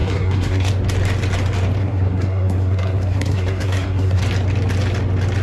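Dense crackling and rustling close to the microphone, over a steady low hum.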